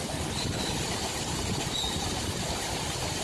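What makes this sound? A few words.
flowing water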